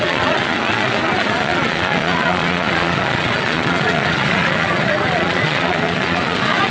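Crowd babble: many people talking at once in a large outdoor crowd, a steady mass of overlapping voices with no single speaker standing out.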